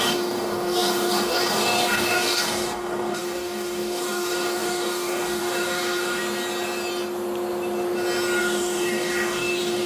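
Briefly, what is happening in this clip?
A Grizzly G0513X 17-inch bandsaw is running with a steady hum while its blade resaws pine boards against the fence. The cutting noise eases briefly a few times between boards.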